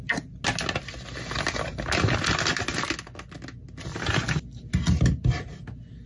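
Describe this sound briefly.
Kitchen clatter: dishes and metal utensils clinking and knocking many times.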